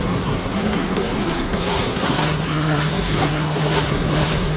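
Small outboard motor on a flat-bottomed fishing boat running steadily under way, a constant low hum, with hiss from water splashing along the hull swelling several times.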